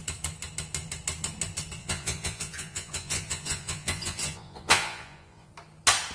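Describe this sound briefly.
Metal spoon beating raw eggs in a ceramic bowl.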